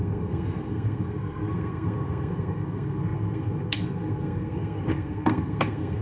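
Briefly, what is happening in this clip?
A steady low hum with a few faint, short scratches of a brush marker coloring on a paper page.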